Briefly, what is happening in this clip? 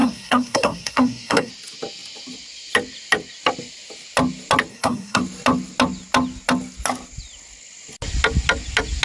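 Repeated sharp strikes of a tool into a wooden pole, chopping or hammering out a joint for a house-frame column.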